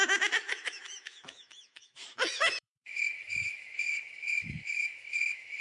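Cricket chirping in a steady, even rhythm of about two to three chirps a second, starting after a short break about two and a half seconds in. Before it, fading, wavering squeaky sounds die away.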